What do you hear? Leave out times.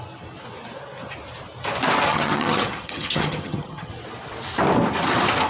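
Wooden scaffold planks being dragged and shifted on a metal scaffold.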